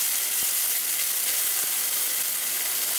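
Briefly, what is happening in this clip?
Marinated beef strips sizzling loudly in hot oil in a nonstick wok.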